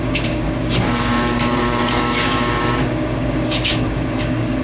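Grand Teton pellet stove running with a steady fan hum. About a second in, a small motor whirs with a few sharp ticks for about two seconds, then stops: the auger feeding pellets into the burn pot.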